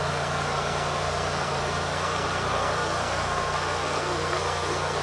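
Timber King 1620 bandsaw sawmill's engine idling steadily, with a thin steady whine above the engine note.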